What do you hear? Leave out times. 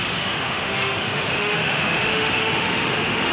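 Matsumoto MTM 1380 DE mini cultivator's single-cylinder diesel engine running steadily.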